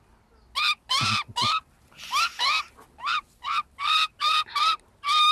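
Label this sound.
magpie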